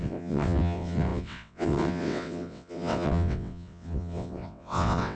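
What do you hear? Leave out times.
A man grunting and breathing hard with effort as he lifts and shifts a heavy sawmill saw head by hand, with scuffs and knocks of the steel head against the crate and cardboard.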